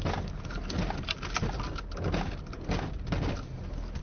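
Chevy Cavalier moving, heard from inside its cabin: a continuous rough rumble full of clicks and clunks, which the driver puts down to a worn CV shaft.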